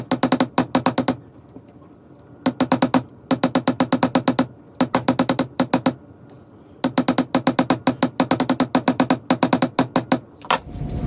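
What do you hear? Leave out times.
Chasing hammer tapping copper wire on a steel bench block.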